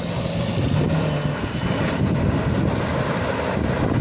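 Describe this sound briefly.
Dacia Duster SUV driving through shallow muddy water and past close by, engine running and tyres churning through the water, with wind buffeting the microphone.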